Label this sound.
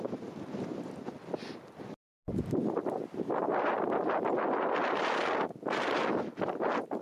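wind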